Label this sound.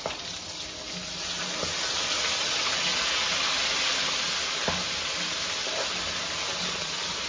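frying food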